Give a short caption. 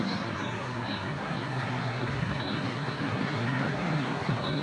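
Outdoor ambience of small birds chirping.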